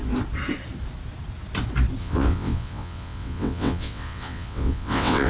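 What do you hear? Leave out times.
Porsche 911SC washer fluid tank being worked loose and pulled out of the front wheel well by hand: irregular knocks, bumps and scrapes against the body.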